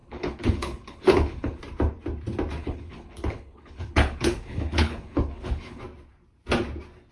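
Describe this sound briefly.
NuTone bathroom exhaust fan's plastic assembly knocking, scraping and rattling against its ceiling housing as it is pushed and worked onto its catch.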